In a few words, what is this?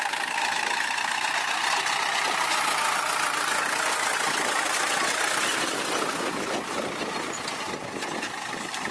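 tractor engine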